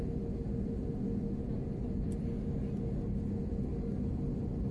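Steady rumble and hum inside an airliner's cabin as it taxis after landing, with a constant low tone running underneath.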